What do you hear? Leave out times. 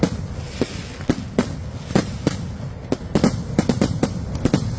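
Kerala temple-festival fireworks (vedikkettu) firing in a continuous barrage.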